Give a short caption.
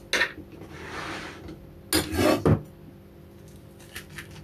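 A metal tablespoon scraping seeds and stringy pulp out of a halved butternut squash.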